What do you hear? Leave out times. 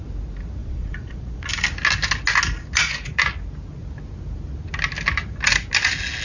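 Diecast metal toy cars being handled over a plastic storage box full of more cars: small doors clicking open and shut and metal bodies clattering against one another, in irregular bursts of clicks with quieter gaps between and a few louder knocks.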